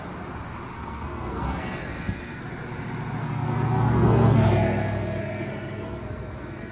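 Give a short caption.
Road traffic passing: a steady wash of car noise.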